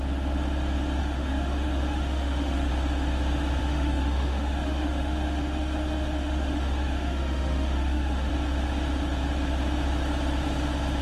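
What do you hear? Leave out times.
Single-engine Cessna's piston engine and propeller running steadily in flight, a deep, even drone.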